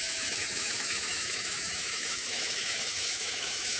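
Steady rush of water being sprayed while plants are watered.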